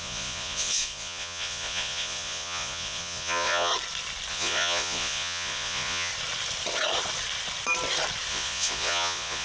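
Flat beans sizzling as they fry in oil in a metal kadai. A metal spatula stirs them, scraping against the pan every second or two.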